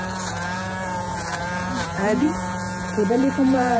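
Electric lint remover (fabric shaver) running with a steady buzzing motor hum as it is passed over a pilled knit sweater sleeve, shaving off the pills.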